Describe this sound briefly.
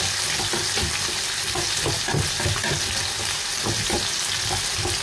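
Raw rice frying in hot oil in a pan, sizzling steadily, with frequent scrapes and taps as it is stirred. The rice is being fried on its own as a first step.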